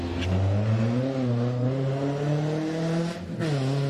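Classic rally car engine accelerating hard, its pitch climbing steadily. About three and a half seconds in, a gear change drops the pitch sharply and the engine pulls on at a steady note.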